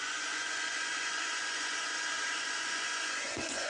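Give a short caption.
A few clicks and knocks of handling.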